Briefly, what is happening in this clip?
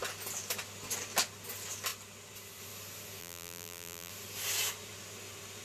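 A Numatic James tub vacuum cleaner runs steadily, its suction hiss swelling and easing as the nozzle works the floor.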